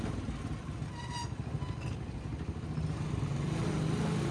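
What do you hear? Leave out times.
Motorcycle engine running under a moving ride, with road and wind noise.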